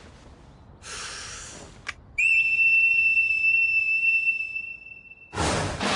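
A steady high whistle held on one pitch for about three seconds. A soft whoosh and a click come before it, and a loud rush of noise follows near the end.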